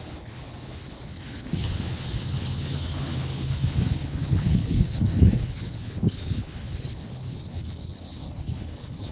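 Aerosol spray can hissing as it is sprayed over a wooden tabletop, over a steady low rumble.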